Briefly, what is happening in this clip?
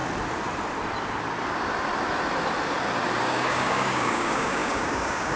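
Street traffic noise: a steady wash of passing cars.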